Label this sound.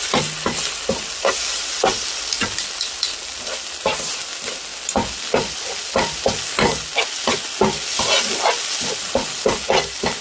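frying pan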